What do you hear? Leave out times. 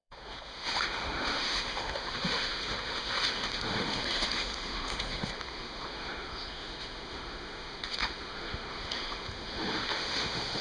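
A man working in shallow creek water: a few sharp clicks.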